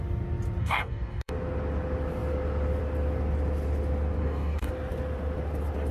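A small dog under the seat yips once, about a second in, over the drone of an airliner cabin. After a brief cut, the steady low drone of the cabin in flight, with a steady hum over it.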